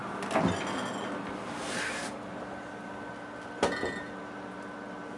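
Refrigerator door opened, with a knock about half a second in and a short rustle around two seconds, then one sharp clink of glass beer bottles near four seconds. A steady hum comes in partway through.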